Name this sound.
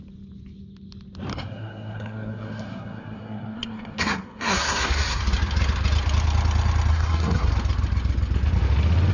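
boat motor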